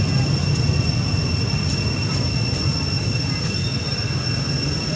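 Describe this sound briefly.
A steady, high-pitched insect drone, two unbroken whining tones, over a low background rumble.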